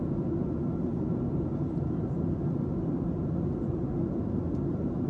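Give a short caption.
Steady cabin noise of a Boeing 737-700 on approach: the drone of its CFM56-7B engines and the airflow, heavy in the low end, with a faint steady whine above it.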